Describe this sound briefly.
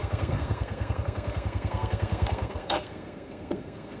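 Royal Enfield Himalayan's single-cylinder engine thumping at low revs while the motorcycle is ridden slowly over rock.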